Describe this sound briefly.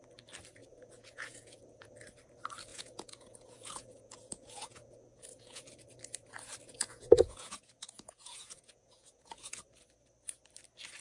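Glossy slime being kneaded and pressed by hand with mixed-in add-ins, giving a run of sticky crackles and little popping clicks.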